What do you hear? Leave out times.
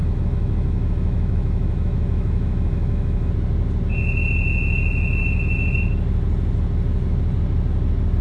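KiHa 40 diesel railcar standing at a station with its engine idling, a steady low hum.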